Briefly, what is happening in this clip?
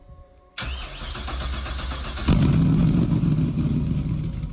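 High-performance inboard boat engine running at the dock.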